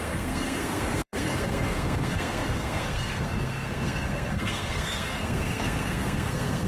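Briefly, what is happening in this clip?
Slow-moving freight train.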